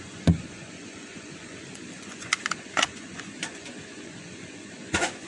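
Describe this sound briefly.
Square-1 puzzle cube being turned fast in a speedsolve: bursts of sharp plastic clicking and clacking with short pauses between.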